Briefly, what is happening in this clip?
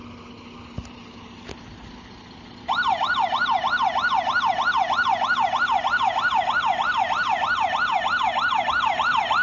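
Fire engine sirens.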